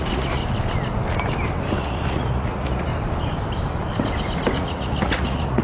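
Outdoor ambience of small birds chirping over a steady low rumble, with a few short knocks in the second half.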